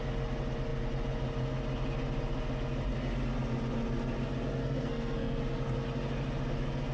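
Tractor diesel engine running at a steady speed, heard from inside the cab.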